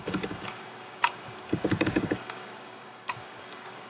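Clicking of computer keys: two quick runs of light clicks, with single clicks between them and a few more near the end.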